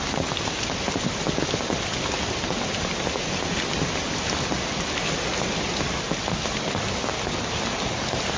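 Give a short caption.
Mountain stream cascading over rocks: a steady rush of water with many small splashes and drips throughout.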